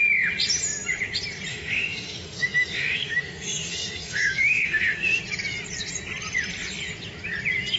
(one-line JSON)
{"title": "Plasy, Czech Republic - early morning ambience of mid-June on Lesni street", "date": "2013-06-14 05:15:00", "latitude": "49.93", "longitude": "13.37", "altitude": "372", "timezone": "Europe/Prague"}